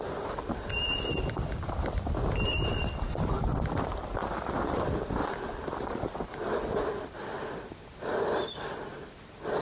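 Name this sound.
beeper collar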